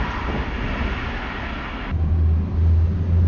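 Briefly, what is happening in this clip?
Deutsche Bahn ICE high-speed train running past the platform.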